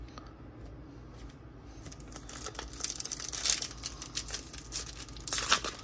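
Foil wrapper of a Topps Gold Label trading-card pack crinkling and tearing as it is pulled open by hand, starting about one and a half seconds in, with louder rips a little before the midpoint and near the end.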